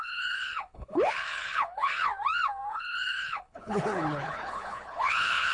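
A young woman shrieking with laughter: several long, high-pitched squeals that waver up and down, broken by quick breaths, with a lower stretch of laughter partway through.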